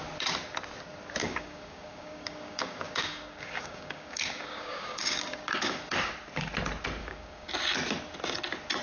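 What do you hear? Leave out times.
Irregular sharp clicks and taps of a 2.5 mm hex screwdriver working the arm pivot screws of a carbon-fibre quadcopter frame, with metal fittings knocking against the frame as it is handled.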